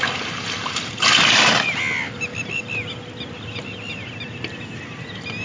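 A short splash and rustle of water and water hyacinth about one and a half seconds in, as plants are pulled from a net. This is followed by small birds twittering in quick, high chirps.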